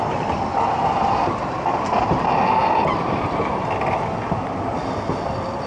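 Ffestiniog Railway narrow-gauge passenger carriages rolling past on the track, a steady running rumble with scattered wheel knocks over the rail joints.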